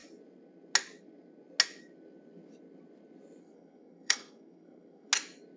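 Five hammer blows on a hand-held chisel set against red-hot steel, each a sharp metallic strike with a brief ring: three about a second apart, then a pause of two seconds and two more.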